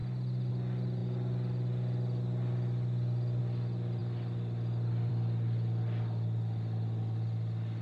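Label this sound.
airplane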